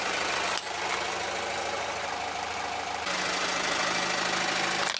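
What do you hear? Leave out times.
Plastic toys cracking and snapping under a car tyre.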